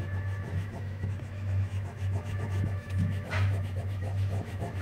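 Pencil eraser rubbing back and forth on paper, erasing pencil lines, with a couple of louder swishes in the middle and near the end. A steady low hum runs underneath.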